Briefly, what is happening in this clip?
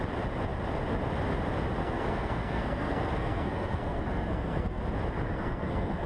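Wind rushing over a roof-mounted camera on a car at track speed, mixed with the car's driving noise.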